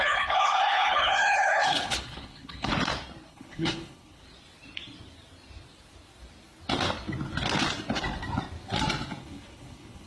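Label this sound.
rooster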